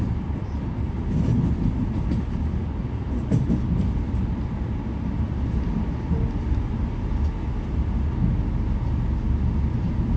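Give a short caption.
Running noise inside a moving SNCF V2N double-deck passenger coach: a steady low rumble of the wheels on the rails.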